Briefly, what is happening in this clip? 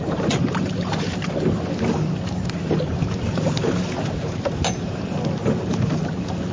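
Fishing boat's motor running steadily with a low hum, under wind on the microphone, with scattered sharp clicks and knocks.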